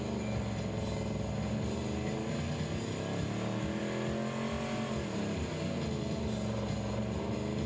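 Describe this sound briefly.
Ford Crown Victoria's 4.6-litre V8 held at high revs in a standing burnout, the rear tyres spinning in smoke.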